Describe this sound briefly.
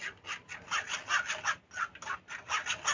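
Metal spatula rubbing and scraping wet ground mustard paste against a stainless-steel wire-mesh strainer in quick repeated rasping strokes, pressing the liquid through and holding back the mustard husks.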